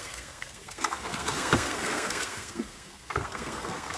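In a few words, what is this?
canoe paddle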